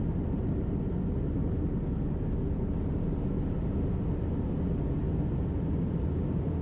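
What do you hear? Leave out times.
Steady cabin noise of an Airbus A320-214 in flight, heard from a window seat: a dense, even rumble of engines and airflow.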